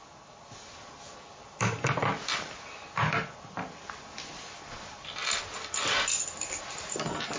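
Plastic K'nex wing frames clacking and knocking as they are set down on a wooden tabletop: a few light knocks, the loudest about three seconds in, followed by faint rustling of the pieces being handled.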